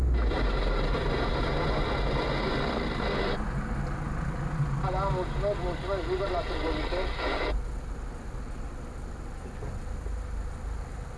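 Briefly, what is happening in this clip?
Car engine and road rumble heard inside the cabin while driving in city traffic.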